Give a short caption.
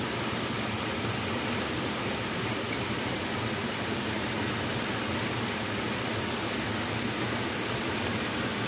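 Steady rushing of a waterfall pouring over a stone wall onto rocks, unchanging throughout.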